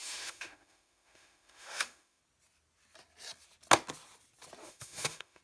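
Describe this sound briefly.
Fingers handling a cardboard retail box with a plastic window: irregular rubbing and scraping against the cardboard, broken by a few sharp clicks.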